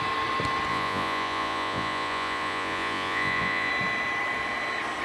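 Small motor-driven machine running: a steady fan-like hiss with a thin high electric-motor whine, and a second whine tone joining about three seconds in.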